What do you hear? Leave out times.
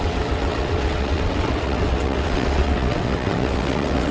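Slow freight train going by: hopper cars rolling over the rails and a diesel locomotive's engine running.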